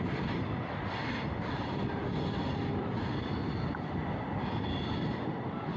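A long freight train of tank wagons, hauled by a diesel locomotive, runs along a curving track with a steady rumble from the engine and rolling wheels.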